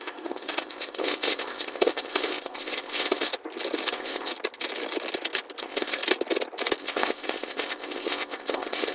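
Dense, rapid clicking and clattering of a Megaminx's plastic layers being turned by hand in quick succession.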